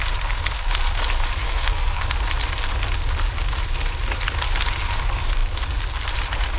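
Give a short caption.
Bicycle tyres rolling steadily over a rough trail surface, a continuous crackle, with wind rumbling on the microphone.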